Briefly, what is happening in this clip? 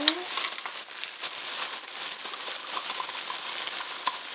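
Thin plastic wrapping crinkling and rustling as hands pull it off a pair of rice spoons.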